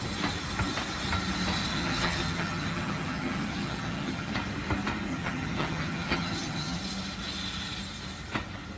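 Railway passenger coaches rolling slowly past, a steady rumble with irregular wheel clicks over the rail joints, fading as the train moves away. Two sharper clicks come near the end.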